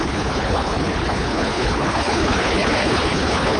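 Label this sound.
ocean surf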